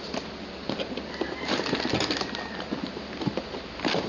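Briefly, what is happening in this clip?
A cardboard product box being handled and worked open by hand: scattered rustling, scraping and light clicks.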